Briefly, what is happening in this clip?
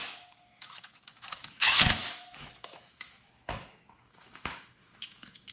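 Hand tools clicking and clinking on metal parts of a motorcycle as a part is refitted and its bolts snugged down.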